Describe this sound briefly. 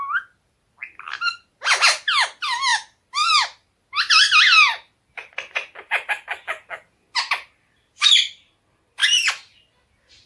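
Indian ringneck parrot calling and chattering: a long string of short squawks, whistles and sliding chirps, one after another with brief gaps, some rising or falling in pitch and a few wavering.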